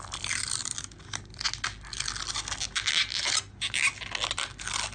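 Blue protective plastic film being handled and peeled off a new metal nail-stamping plate: an irregular run of crackling and tearing.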